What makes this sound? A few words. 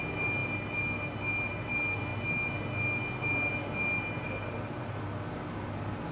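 funicular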